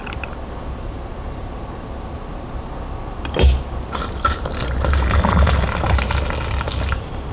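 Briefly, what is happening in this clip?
Tea being brewed in a glass tea maker with an infuser.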